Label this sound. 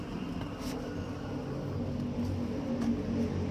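car door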